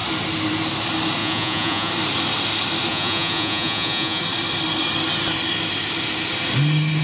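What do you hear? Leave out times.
McDonnell Douglas MD-11F freighter's jet engines and whine. A steady high whine runs throughout.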